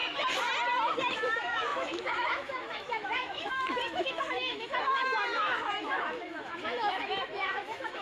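Chatter of many overlapping voices, women and girls talking at once in a walking group, with no single voice standing out.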